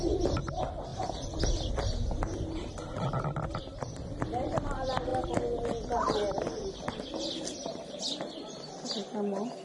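Small birds chirping and a dove cooing, over a low wind rumble on the microphone that fades out in the second half.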